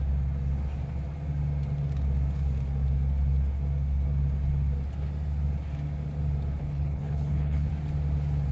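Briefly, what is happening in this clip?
Vehicle engine running with a steady low rumble, heard from inside the cabin while driving up a dirt mountain track under a load of long pipes.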